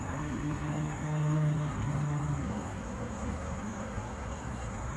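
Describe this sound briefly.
A vehicle passes on the road.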